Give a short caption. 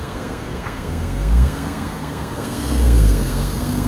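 Road vehicle engine running close by in street traffic.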